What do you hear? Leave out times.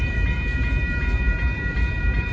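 Freight cars (boxcars and covered hoppers) rolling steadily past on the rails, a constant low rumble of wheels and cars. Over it a grade-crossing bell rings on without a break, a cluster of steady high tones.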